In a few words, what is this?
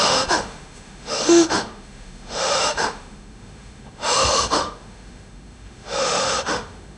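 breathing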